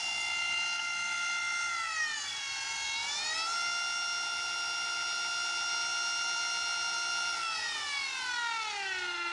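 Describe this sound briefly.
Golden Motor 5 kW 48 V brushless electric motor driving an Evinrude 18 hp outboard lower unit in gear with the propeller spinning in air, giving a loud multi-pitched electric whine at a speed limited by its controller.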